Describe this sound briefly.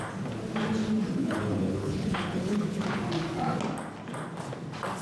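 A table tennis rally: the celluloid-style ball clicks sharply back and forth off the players' bats and the Tibhar table in quick succession.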